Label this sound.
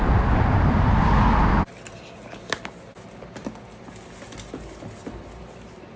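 macaw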